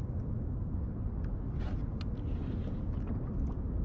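Steady low wind rumble on the microphone, with scattered faint clicks and ticks.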